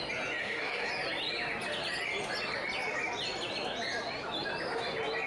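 Many caged white-rumped shamas (murai batu) singing at once: a dense, unbroken chorus of overlapping whistles, trills and chirps.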